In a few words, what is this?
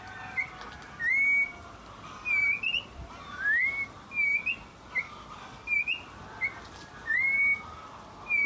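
oriole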